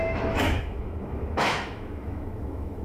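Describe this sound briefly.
Osaka Metro 400 series subway car.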